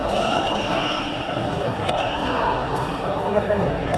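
Badminton hall ambience between rallies: sports shoes squeaking on the court floor in a few short high squeals, over a steady background of voices in a large echoing hall.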